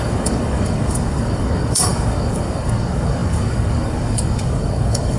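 Small sharp plastic clicks as fingers work a brittle plastic electrical connector, prying at its top piece, which will not bend up. One clear click about one and a half seconds in, then a few fainter ticks, over a faint steady hum.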